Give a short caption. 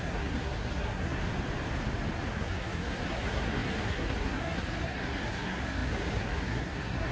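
Heavy typhoon-driven surf breaking continuously on a rocky shore and beach, a dense loud wash of crashing white water with wind buffeting the microphone.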